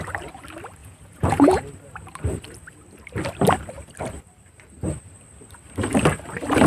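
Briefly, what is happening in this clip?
Irregular knocks, splashes and scrapes around a small wooden boat as a hooked fish is hand-lined from the water and landed on the deck.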